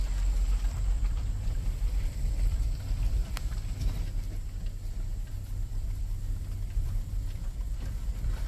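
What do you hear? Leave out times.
Vehicle engine and tyres rolling slowly over a rough alley, heard inside the cab as a steady low rumble.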